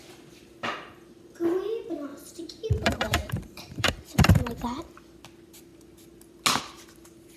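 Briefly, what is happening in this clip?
A child's voice, too indistinct for words.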